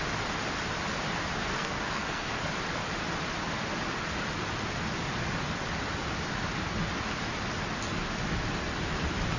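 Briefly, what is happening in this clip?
Steady rain, an even hiss with a few faint drop ticks scattered through it.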